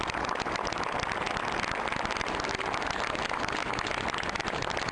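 Outdoor crowd applauding, a dense steady patter of many hands clapping.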